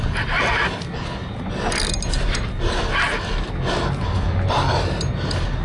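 Spinning reel being cranked in repeated short bursts, its gears whirring under the load of a large amberjack on the line, over a low steady rumble.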